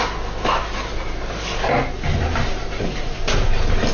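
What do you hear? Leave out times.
Kitchen clatter: dishes and cutlery knocked and set down on a counter and a wall cupboard being opened, a string of separate clinks and knocks.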